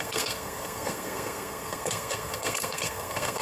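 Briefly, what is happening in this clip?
Irregular small clicks and taps of bolt hardware being fitted by hand, knocking against the wheelbarrow's steel frame and plastic drum.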